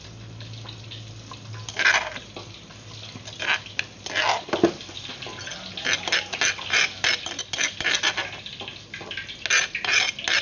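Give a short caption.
Kitchen utensils knocking and scraping against a stone mortar and a metal pot: scattered knocks and clinks.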